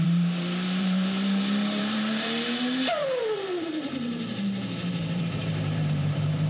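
Holden VL Turbo's RB30 turbocharged straight-six revving up for about three and a half seconds. When the throttle snaps shut, the turbo whistle falls away with a flutter through the dose pipe, and the engine drops back to idle. It is a clean, deep dose that sounds much less tinny.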